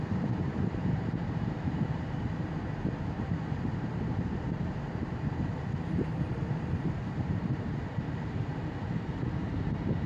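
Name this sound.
car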